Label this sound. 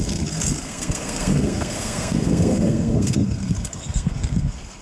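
golf cart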